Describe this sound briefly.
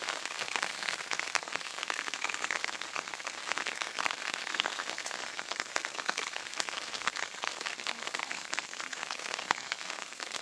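A steady, dense patter of many fine crackles and ticks with no pauses, a rain-like noise that keeps an even level throughout.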